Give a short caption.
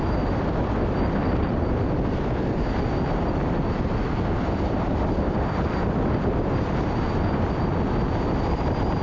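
Steady wind rush and road noise on the microphone of a moving electric motorcycle.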